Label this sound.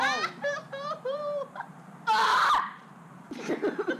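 laughter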